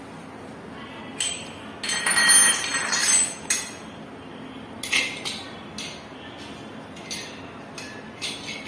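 Metal tap fittings clinking and knocking as they are handled: a busy run of ringing metallic clinks from about one and a half to four seconds in, then scattered lighter clicks and taps.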